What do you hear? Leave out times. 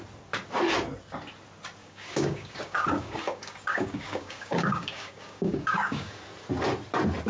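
A run of irregular knocks, clacks and short scrapes from tools and buckets being handled.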